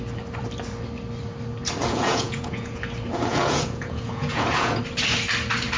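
A person slurping udon noodles from a bowl of broth in a series of noisy draws. The first comes about one and a half seconds in, and they come closer together in the second half.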